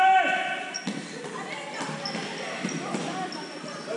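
A basketball bouncing on a sports hall floor about once a second, with short high squeaks of shoes on the court. A brief shout at the start.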